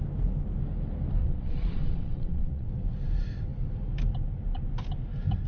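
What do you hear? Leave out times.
Steady low rumble of engine and road noise inside a vehicle's cab while driving on the highway with a boat trailer in tow, with scattered light clicks and knocks from the ride.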